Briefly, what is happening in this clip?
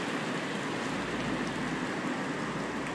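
Rain mixed with small hail falling steadily, a constant hiss of drops hitting the pavement and splashing into a pickup truck's water-covered load bed.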